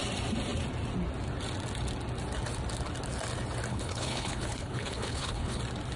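Plastic packaging bag crinkling and rustling in the hands, a run of small irregular crackles, as a piece of clothing is unpacked from it, over a steady low hum.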